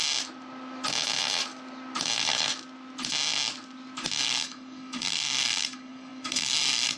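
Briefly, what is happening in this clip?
MIG welder arc crackling on thin car-body sheet metal in separate bursts.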